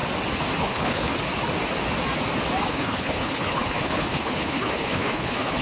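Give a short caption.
Steady rush of falling and running water from Bhagsunag waterfall and its stream over the rocks.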